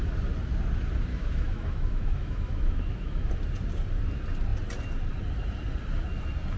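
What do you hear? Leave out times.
Outdoor street ambience.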